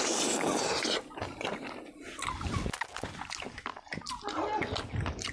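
Close-miked eating of a handful of catfish curry and rice: a loud, noisy suck as the mouthful goes in, then chewing with scattered small wet clicks.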